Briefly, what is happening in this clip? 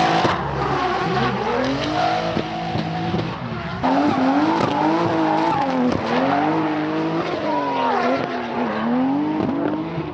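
Drift cars sliding sideways one after another: their engines rev up and down in quick wavering surges, with tyres squealing and hissing under them. The sound changes abruptly several times as it cuts from one car to the next.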